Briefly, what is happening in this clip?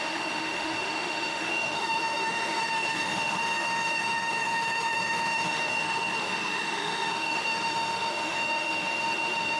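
HP ProLiant ML350p Gen8 server's cooling fans running during boot-up power and thermal calibration.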